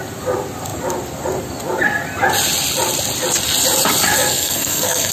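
Beef sizzling in a hot frying pan: a strong steady hiss that starts suddenly about halfway through. Short faint animal calls repeat throughout.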